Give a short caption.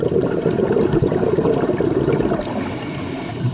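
Underwater bubbling and gurgling, typical of a scuba diver's exhaled bubbles.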